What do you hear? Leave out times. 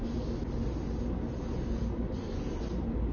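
Lysol disinfectant aerosol spray can hissing steadily, with a few brief breaks.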